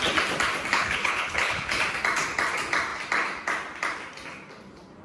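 Audience applauding with many hands clapping at once, dying away about four seconds in.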